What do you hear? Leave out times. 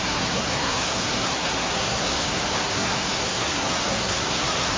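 Steady rush of a mountain stream flowing over rocks, its tone shifting slightly a few times.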